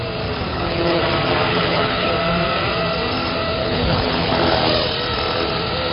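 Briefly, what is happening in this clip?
Blade SR radio-controlled collective-pitch helicopter in flight: a steady whine from its electric motor and gears over rotor noise.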